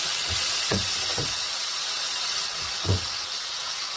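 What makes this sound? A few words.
compressed air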